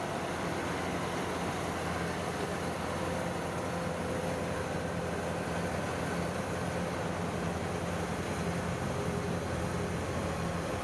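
Rice combine harvester's diesel engine running steadily under load as the machine cuts standing rice: a constant, even drone.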